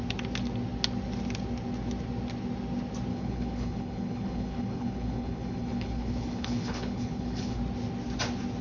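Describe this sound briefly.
Light clicks and taps of small metal and plastic mini-extruder parts being handled on a lab bench, scattered through.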